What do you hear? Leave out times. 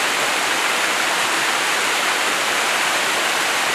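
Steady rushing of running water, an even hiss with no separate splashes or other events.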